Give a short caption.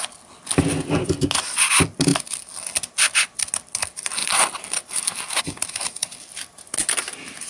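Scissors cutting through several layers of folded paper: a run of short snips and paper rustles.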